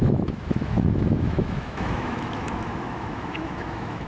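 Wind buffeting the microphone in uneven low gusts for the first two seconds, then settling into a steadier outdoor rush.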